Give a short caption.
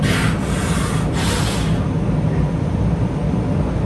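Heavy rhythmic breathing of a man pressing dumbbells.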